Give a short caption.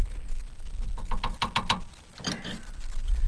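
Scattered metallic clicks and taps of a hand wrench working a fitting on a heat pump's outdoor unit.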